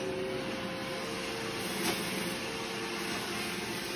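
iRobot Roomba j7+ robot vacuum running steadily as it cleans a thick shag rug, with one faint click about halfway through.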